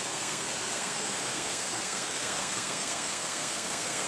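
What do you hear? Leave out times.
Waterfall crashing onto a rocky pool.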